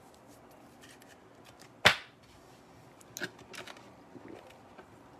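Trading cards being handled on a table: one sharp click about one and a half seconds in, then faint, scattered rustling and light ticks of cards and plastic card holders.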